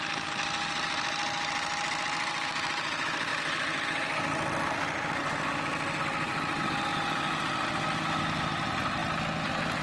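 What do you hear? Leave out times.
Single-cylinder diesel engines of two-wheel walking tractors running steadily as they pull loaded trailers.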